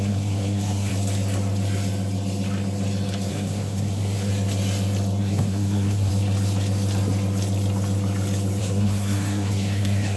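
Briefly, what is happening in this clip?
Electric recirculating bath pump running with a steady low hum, drawing diluted shampoo water up from the tub and spraying it through a hand-held nozzle onto a wet dog's coat.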